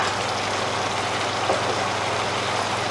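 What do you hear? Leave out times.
Meat-pie filling of minced beef and diced potatoes simmering and sizzling in a nonstick frying pan.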